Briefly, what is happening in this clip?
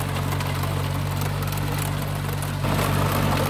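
A compact tractor's engine runs steadily under load while its rear rotary tiller churns through soil and weeds.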